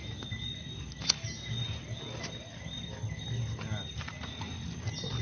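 Steady high chirring of insects, with one sharp crack about a second in and a few fainter knocks.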